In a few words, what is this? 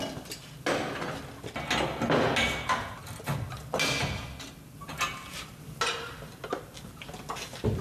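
hand tools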